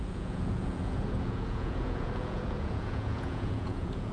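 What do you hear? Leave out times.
Car engine running, heard from inside the vehicle: a steady low hum with a faint engine tone, mixed with road and wind noise.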